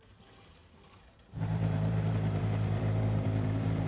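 Toy tractor starting up: about one and a half seconds in, a loud, steady engine-like drone with a low hum cuts in suddenly and holds steady.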